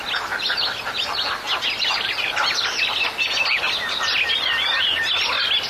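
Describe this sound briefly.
Many small birds chirping at once, a dense, continuous chatter of short calls.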